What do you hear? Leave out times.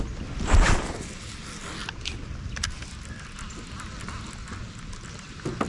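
Light rain pattering steadily on the water and boat.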